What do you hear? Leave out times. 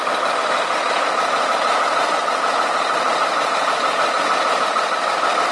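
Iveco 440 PS dump truck's diesel engine running steadily while it drives the hydraulic tipping gear, raising the tipper body.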